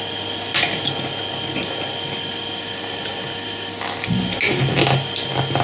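A few sharp plastic clicks and taps from a MagSafe power adapter's plastic case being handled and pressed together, the loudest just after the start, then a couple of seconds of rubbing and scuffing as fingers work the case halves home.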